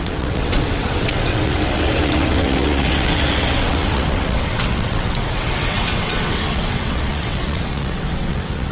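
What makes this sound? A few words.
traffic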